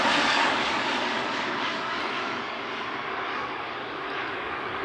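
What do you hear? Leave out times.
Emirates Boeing 777-300ER's twin GE90-115B engines at take-off thrust as the airliner climbs away just after rotation.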